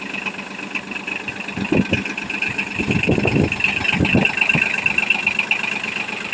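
Yanmar KE-50 compact tractor's diesel engine running at low speed as the tractor creeps up steel mesh loading ramps, with a steady high whine over it. A few brief, louder low sounds come about halfway through.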